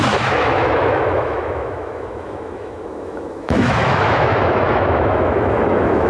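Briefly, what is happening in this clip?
A 200 mm (8-inch) aerial firework shell fired from a mortar tube.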